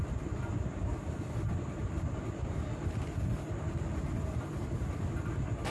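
Steady low rumbling background noise with a faint high steady whine, and a single click about five and a half seconds in.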